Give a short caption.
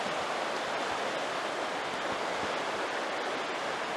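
Shallow, clear mountain stream rushing over stones and riffles: a steady, even rush of water.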